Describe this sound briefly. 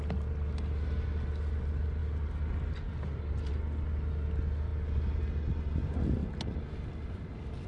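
Steady low rumble of wind on the microphone over open water, with a few light clicks and some water noise as a fish is handled over the bellyboat's side.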